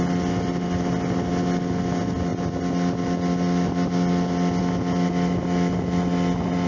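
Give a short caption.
Small outboard motor running steadily at high speed, pushing an inflatable dinghy along, with a constant even drone over the rush of the churned-up wake.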